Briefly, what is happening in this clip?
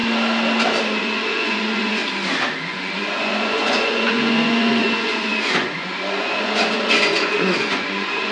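Electric centrifugal juicer running with a steady whine as tomato pieces are pushed down its feed chute; the motor's pitch sags a few times as it takes the load and recovers, with a few sharp crackles as the fruit is shredded.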